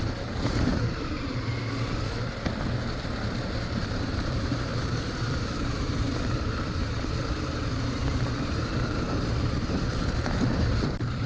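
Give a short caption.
Toy RC monster truck driving on asphalt, heard from a camera mounted on the truck: its electric motor and gears whine, rising and falling in pitch as the throttle changes, over a heavy rumble of tyres and chassis vibration.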